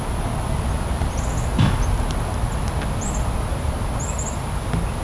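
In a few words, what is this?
bird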